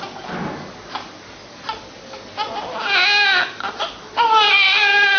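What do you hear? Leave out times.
Newborn baby crying in three loud wails.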